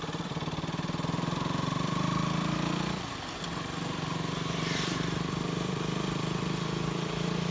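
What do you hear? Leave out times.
Motorcycle engine running while riding along at a steady pace.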